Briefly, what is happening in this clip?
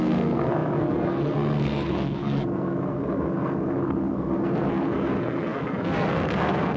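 Propeller aircraft piston engines running on a carrier deck, a steady multi-tone engine drone whose pitch shifts as the planes rev.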